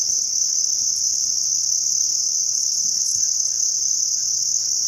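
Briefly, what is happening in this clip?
Summer evening insect chorus: one steady, high-pitched drone that never breaks.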